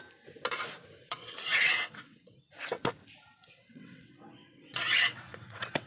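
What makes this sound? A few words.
spatula on griddle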